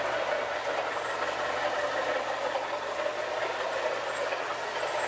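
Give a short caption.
MTH Premier O-gauge model trains running on three-rail track: a steady rolling rumble of metal wheels on rail, with a low hum underneath.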